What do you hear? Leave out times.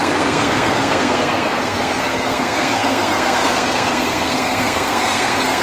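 Double-stack intermodal freight cars rolling steadily past at close range: a continuous rumble and clatter of steel wheels on rail, with faint, thin wheel squeals here and there.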